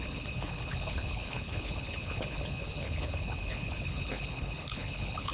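Steady high chirring of night insects, several constant tones at once, with a few crisp crunches of fried food being bitten, a cluster of them near the end.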